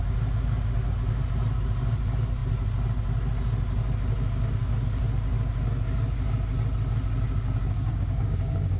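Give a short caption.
Jeep engine with a freshly fitted intake running at a steady idle, an even low hum that holds constant throughout.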